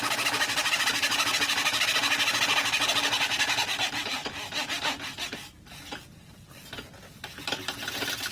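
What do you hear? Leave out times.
Old treadle fretsaw running, its fine blade cutting rapidly up and down through two layers of plywood taped together.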